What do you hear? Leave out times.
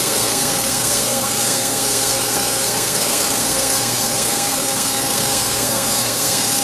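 Horizontal boring mill's integrated facing head turning and cutting a steel workpiece, a steady hiss of cutting and coolant with a regular pulsing and machine whine.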